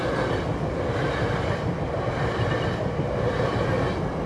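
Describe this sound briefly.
South Western Railway electric passenger train running through a level crossing: a loud steady rumble of wheels on rail with a regular clatter.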